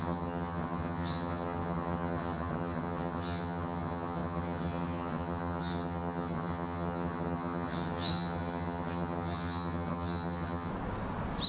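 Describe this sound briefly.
Birds chirping, with short calls scattered throughout, over a loud, steady rushing noise.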